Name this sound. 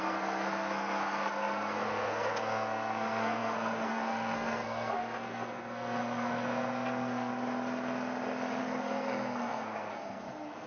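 diesel locomotive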